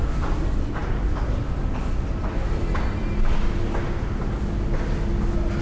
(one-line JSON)
{"title": "UKC Maribor, hospital, entrance area - strolling around", "date": "2012-08-01 12:30:00", "description": "Univerzitetni klinični center Maribor, walking around in the hospital\n(SD702 DPA4060)", "latitude": "46.55", "longitude": "15.65", "altitude": "279", "timezone": "Europe/Ljubljana"}